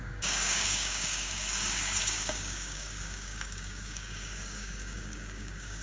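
Pancake batter sizzling as it is poured into a hot, oiled frying pan: a sudden loud sizzle starts about half a second in and slowly dies down.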